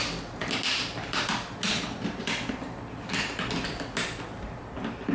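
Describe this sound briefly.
Hard plastic clicks, scrapes and light knocks as a Ruroc Atlas 2.0 motorcycle helmet's visor mount is twisted and snapped into place on the shell.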